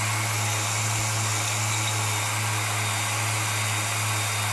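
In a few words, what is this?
supercharger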